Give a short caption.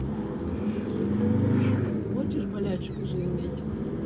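Bus engine running as the bus drives along, heard from inside the passenger cabin, its note shifting a few times. Indistinct voices run beneath it.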